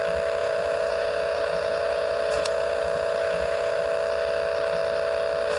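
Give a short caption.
VHS tape playback noise: a steady hum of several tones over a bed of tape hiss, with a faint regular pulse underneath. A few sharp clicks cut through.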